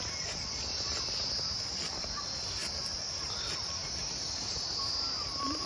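Insects chirring in a steady, high, unbroken drone over faint outdoor rumble.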